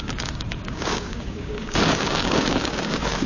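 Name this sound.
plastic packaging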